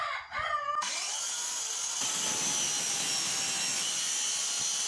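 JLD handheld electric circular saw cutting through a wooden board with its blade tilted to about 45 degrees for a bevel cut. The cut starts about a second in: a steady high whine over dense cutting noise. A rooster crows during the first second.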